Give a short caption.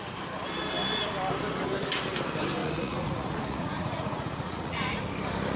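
Street traffic and vehicle engine noise, steady.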